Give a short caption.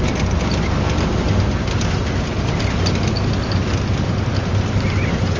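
Steady road and wind noise of a vehicle driving at speed, heard from on board: a continuous low rumble under a hiss.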